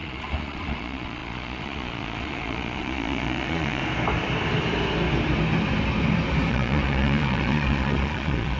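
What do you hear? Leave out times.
An electric locomotive running light, with no wagons, passes along the track beside the platform.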